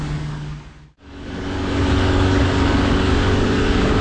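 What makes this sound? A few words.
outboard motor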